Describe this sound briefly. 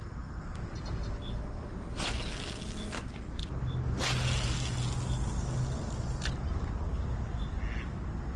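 Wind rumbling on the microphone, with a few brief whooshes from a fishing rod being cast.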